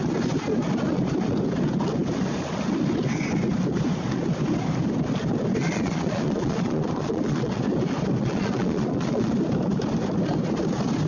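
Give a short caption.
Large multi-deck river passenger launch running at speed: a steady low rumble of its engines and the rush of its bow wave through the water, with wind noise on the microphone.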